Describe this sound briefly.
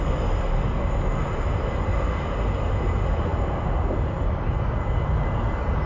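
Southern Class 377 Electrostar electric multiple unit running into the station and slowing for the platform: a steady rumble with a thin high whine over it.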